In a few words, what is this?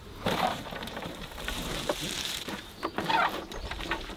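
vegetable mixing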